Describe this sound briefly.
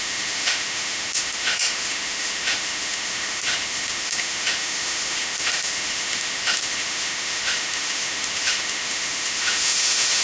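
Home-made hot-wire foam cutter at work, its wire being drawn slowly through a styrofoam block by a pulley-and-lever rig.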